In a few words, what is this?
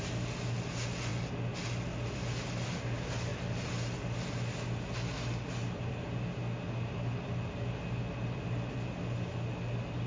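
plastic bag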